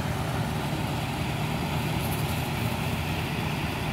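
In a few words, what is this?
hum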